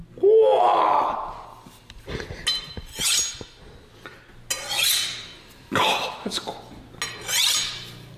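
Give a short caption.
A freshly quenched, clay-coated steel knife blade being scraped and knocked with a hand-held piece of steel to strip off the hardening clay: a string of sharp metallic scrapes and clinks, some ringing on. The last strokes are ones that "didn't sound good", the sign that the blade had cracked in the quench.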